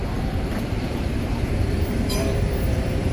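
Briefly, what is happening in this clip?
A tram passing on the street: a low rumble that swells and eases, with faint gliding squeals from the wheels on the rails.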